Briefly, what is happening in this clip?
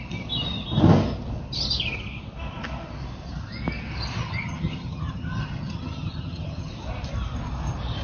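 Small birds chirping faintly here and there over a low outdoor rumble.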